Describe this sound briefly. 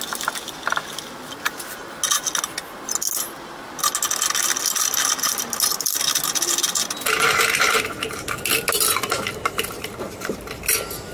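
Small metal screws and fittings clicking, clinking and scraping against a metal frying pan as they are handled and fitted into holes in its base. These come as irregular clicks and short rattles.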